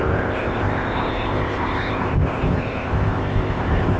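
Steady outdoor street traffic noise: a continuous drone of passing vehicles with no distinct events.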